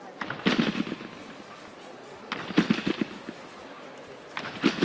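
Trampoline beds taking the landings of two synchronized gymnasts. Three times, about two seconds apart, each landing and rebound gives a quick cluster of thuds and rattles.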